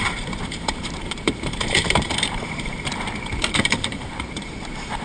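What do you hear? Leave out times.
Scattered clicks and knocks of fishing tackle being handled in a small boat, as a rod and line are readied to go back in the water, over a low steady background.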